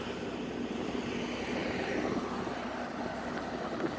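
A river ferry's engine drones steadily with a constant hum, under a broad rushing noise of wind and water around the open deck.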